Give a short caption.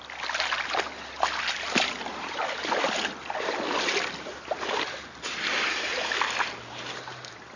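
Creek water splashing and sloshing in irregular strokes.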